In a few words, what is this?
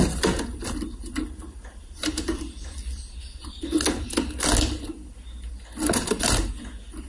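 cage birds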